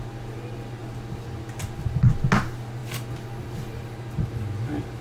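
Trading cards and a felt-tip marker handled on a tabletop: a few short sharp taps and clicks, the loudest pair about two seconds in and another near the end, over a low steady hum.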